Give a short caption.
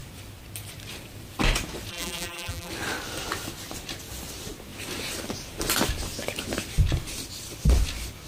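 Comic books and clear plastic packaging being handled: intermittent rustling and crinkling, with a few soft knocks as books are set down.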